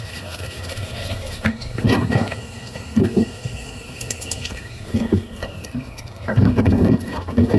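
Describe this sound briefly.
Kitchen clean-up sounds: dishes and other items knocking and clattering at a sink, with water splashing and sloshing in it, over a steady low hum.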